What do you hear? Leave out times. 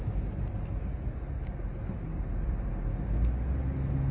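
Road and engine noise heard inside a moving car: a steady low rumble, with the engine note rising and falling briefly a few times.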